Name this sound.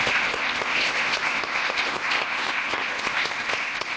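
applause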